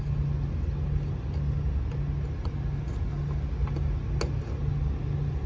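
Steady low hum and rumble, with one sharp click about four seconds in as wire terminals are pushed back onto the heat pump's run capacitor.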